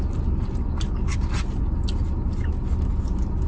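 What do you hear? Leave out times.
Close-up eating sounds: chewing with scattered small clicks, crackles and scrapes of food being picked from a takeout bowl, over a steady low hum.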